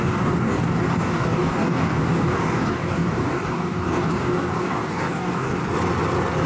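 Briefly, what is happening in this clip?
Rice combine harvester's diesel engine running steadily under load while it cuts, with a steady hum.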